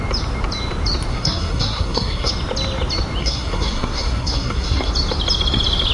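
A small songbird repeating a short, high, down-slurred note about three times a second, over faint outdoor background noise.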